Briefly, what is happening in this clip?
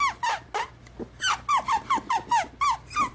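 Young beagle puppies crying.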